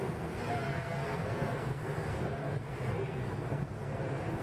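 Several pit bikes racing on a dirt track, their small single-cylinder engines revving up and down in a continuous din.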